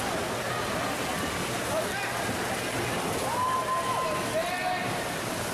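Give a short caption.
Spectators shouting and cheering, many voices calling out over one another, over a steady wash of splashing water from freestyle swimmers racing.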